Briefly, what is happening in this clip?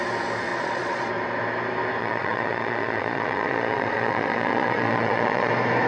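A DCC sound decoder in a model Class 68 locomotive, playing through its speaker: the diesel engine idles steadily.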